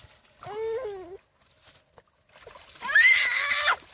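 Feet splashing through shallow muddy water, with a short pitched cry about a second in and a louder, high-pitched shriek mixed with splashing for about a second near the end.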